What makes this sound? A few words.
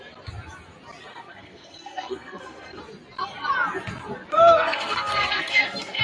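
crowd chatter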